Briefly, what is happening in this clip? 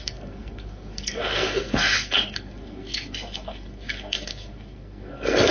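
Close-up eating sounds of spicy marinated fertilised eggs (balut): gloved hands lifting the eggs out of the sauce and peeling them, with wet squishing and chewing.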